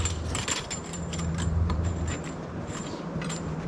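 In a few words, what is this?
metal clinking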